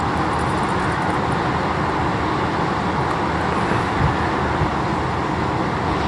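Steady roar of small surf breaking along a beach, with a brief low thump about four seconds in.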